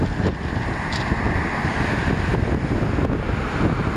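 Strong wind buffeting the microphone in gusts, over the hiss of surf breaking on a shingle beach.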